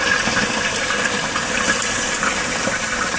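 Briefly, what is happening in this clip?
Frozen chicken pieces sizzling steadily in hot oil in a karahi under a glass lid.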